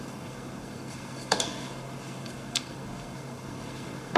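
A few faint, sharp clicks of plastic engine-bay parts being handled by gloved hands, spaced a second or so apart over a low steady hum.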